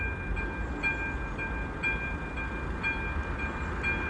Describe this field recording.
Trains stop at Braník Station 4 times per hour - not so often. But on every occasion they are accompanied by the level crossing bell ringing when the barriers descend to stop the traffic. They stop ringing immediately after the train has passed. Traffic starts again.